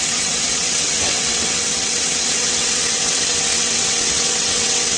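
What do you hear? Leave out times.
Mazak Integrex 100-IV ST CNC turn-mill lathe running, a steady hiss with a low machine hum as its milling head and spindles move.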